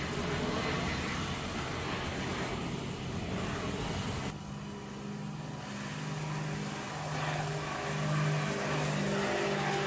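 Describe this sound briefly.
An Airbus A320-family jet's engines running loud and steady as it climbs out.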